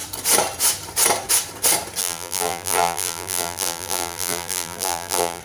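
A raw peeled potato is rubbed up and down the coarse side of a stainless-steel box grater. The rasping strokes come in a steady rhythm of about three a second and stop just before the end.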